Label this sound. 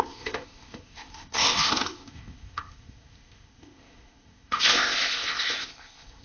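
toilet flush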